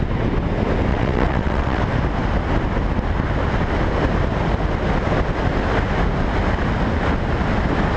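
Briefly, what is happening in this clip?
Steady wind rush over the microphone of a camera riding on a moving motorcycle, mixed with engine and road noise.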